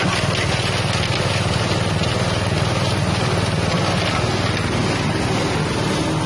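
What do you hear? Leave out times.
Belt-driven spice grinding mill powered by a 6.5 hp engine, running steadily while it grinds galangal.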